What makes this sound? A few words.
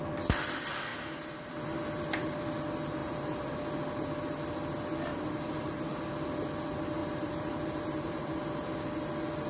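welding arc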